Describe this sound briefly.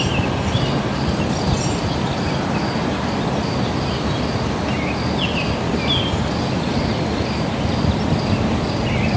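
Outdoor ambience: a steady low rumble, with a few short, falling bird chirps now and then and a faint, evenly repeating pulse high in the background.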